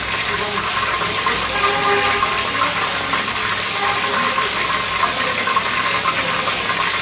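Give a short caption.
Hot cooking oil sizzling steadily in a wok.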